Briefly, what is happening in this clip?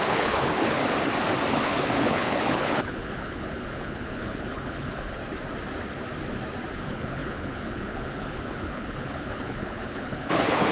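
Steady rush of a running stream.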